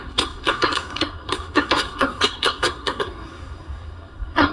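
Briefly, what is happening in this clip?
Light metal-on-metal clicking and tapping as a bearing is pressed into a scooter transmission case on a shop press: two ringing clinks.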